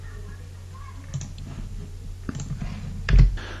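A few faint computer mouse clicks, scattered and irregular, with a louder soft low thump near the end.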